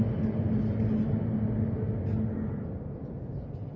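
Kyotei racing boats' two-stroke outboard engines running in a steady drone, fading out; the engine note drops away about two and a half seconds in, leaving a fainter hiss.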